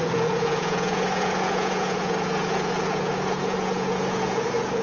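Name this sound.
truck engine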